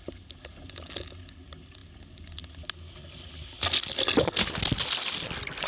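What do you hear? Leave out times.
Laser dinghy's hull slapping and banging through wind-driven chop, with irregular sharp knocks and water hissing along the hull under steady wind rumble.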